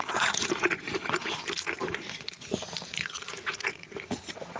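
Close-miked chewing of a mouthful of tuna mayo and rice, full of many small clicks, with a wooden spoon and chopsticks touching the ceramic bowl.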